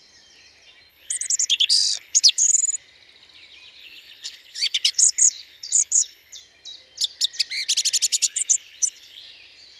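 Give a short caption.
Thrush singing.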